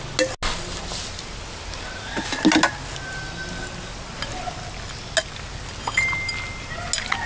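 A metal spoon and chopsticks tossing salad in a bowl: scattered sharp clinks against the bowl, the loudest a quick cluster about two and a half seconds in, with two more near the end. Faint short pitched calls sound in the background.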